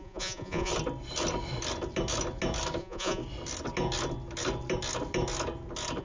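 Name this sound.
ratchet wrench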